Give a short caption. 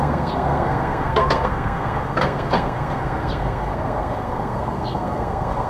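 Steady low hum and rumble, like a vehicle standing nearby.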